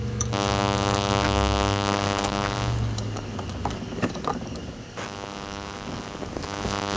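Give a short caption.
Light metal clinks and knocks as the aluminium motor plate is set onto its mount.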